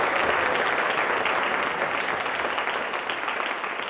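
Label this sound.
applause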